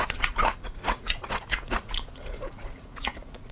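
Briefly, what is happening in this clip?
Close-up crunching, biting and chewing on small cooked crabs, with many irregular sharp cracks of shell breaking between the teeth and fingers.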